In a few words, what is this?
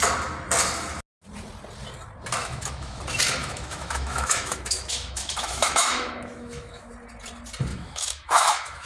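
cordless drill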